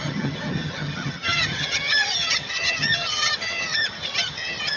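Black-legged kittiwakes at a breeding colony calling: a run of repeated calls that rise and fall in pitch, several birds overlapping, from about a second in until near the end.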